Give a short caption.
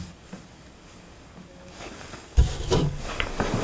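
Handling and movement noises from a person shifting in a seat.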